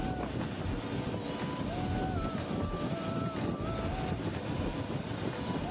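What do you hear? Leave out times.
Steady, loud drone of a coach's engine and tyres heard from inside the front cabin at highway speed. Faint wavering tones that step up and down in pitch sit over it.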